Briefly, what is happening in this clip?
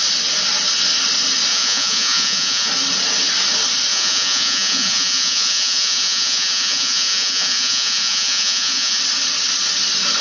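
Water spraying steadily from a hose onto the plastic front grille of a window-type air conditioner, rinsing it clean.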